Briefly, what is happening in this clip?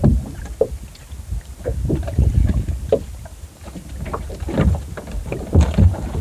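Irregular knocks and thuds on a small open fishing boat and water sloshing against its hull as a big fish is hauled alongside on a line and hooked pole, with gusts of low rumbling.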